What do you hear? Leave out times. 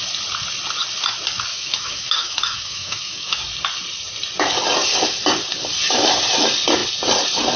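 Spice paste frying in hot oil in a metal pan: a steady sizzle with the scraping clicks of a spatula stirring it against the pan.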